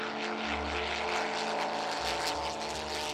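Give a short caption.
Supermarine Spitfire's Rolls-Royce Merlin V12 engine running at full takeoff power as the aircraft lifts off, loud and steady.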